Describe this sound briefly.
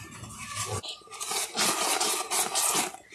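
Wooden spoon stirring a thick brigadeiro mixture in a stainless steel saucepan, faint irregular scrapes against the pot.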